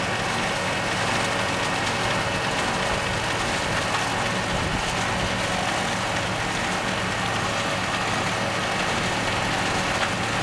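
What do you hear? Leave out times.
Belt-driven 1907 Berlin milling machine running steadily, powered by a Caterpillar D330 diesel engine, as a 2x6 board is fed through and milled into shiplap. A few steady high tones sit over the even engine and machine noise.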